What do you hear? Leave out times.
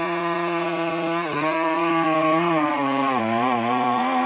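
Home-assembled chainsaw running hard while cutting into the trunk of a johar tree. The engine pitch keeps sagging and recovering as the bar loads up in the cut.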